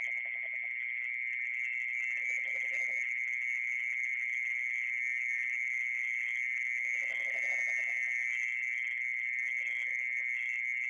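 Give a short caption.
Continuous high-pitched trill of a mole cricket, the night sound popularly called the 'earthworm sound' in Indonesia.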